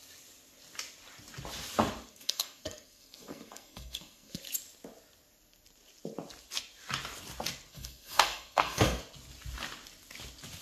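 Scattered, irregular soft taps and thumps of dough being handled and worked on a kitchen work surface, with a quieter stretch around the middle.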